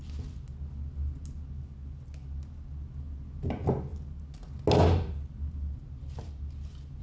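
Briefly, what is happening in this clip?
Florist's scissors snipping dried gypsophilia stems.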